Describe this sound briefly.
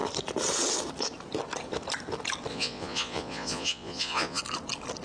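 Close-miked biting and chewing on a raw soy-marinated tiger shrimp: a dense run of small wet crackles and clicks.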